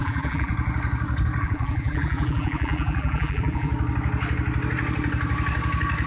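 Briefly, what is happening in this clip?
An engine running steadily with a rapid low pulsing.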